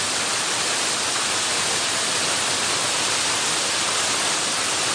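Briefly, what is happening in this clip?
Waterfall.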